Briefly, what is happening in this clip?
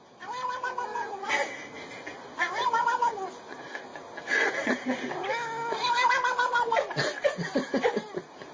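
A cat yowling in a series of about five long, drawn-out calls, each rising and falling in pitch, with some short clicks in between.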